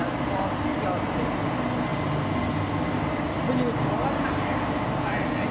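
Energy Storm amusement ride running, its drive machinery giving a steady mechanical hum with a low pulse as the arms spin the empty seat gondolas. Voices talk over it.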